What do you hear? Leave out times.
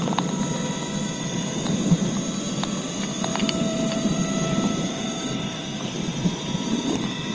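Open cable lift carrying a basket up a rock shaft, its drive giving a steady whine made of several tones over a low rumble, with a few faint clicks.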